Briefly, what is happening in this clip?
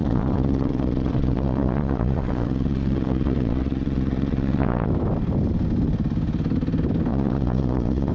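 Suzuki RM-Z450 single-cylinder four-stroke dirt bike engine running under way, its revs rising and falling as it is ridden. Short knocks and clatter come through now and then over the engine.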